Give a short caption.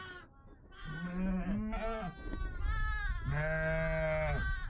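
Herd of sheep and goats bleating, with many animals calling over one another, some calls high and some low.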